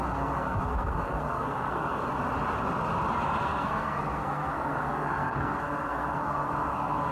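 Steady outdoor background noise: a low rumble and hiss with no distinct events.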